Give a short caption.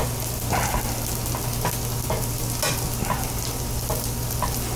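Small dried anchovies frying in plenty of oil in a pan while being stirred: a faint sizzle with scattered light clicks and scrapes of the utensil against the pan, over a steady low hum.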